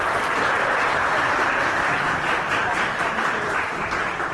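Audience applauding, many hands clapping at once, easing off gradually toward the end.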